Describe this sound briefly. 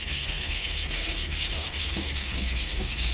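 Steel blade of a single-bevel knife rubbed back and forth on a wet whetstone in quick, even, rasping strokes, grinding the bevel side to raise a burr.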